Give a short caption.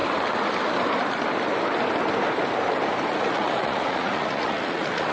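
Gauge 3 live-steam model locomotive in LMS maroon running on the garden railway track with a coach.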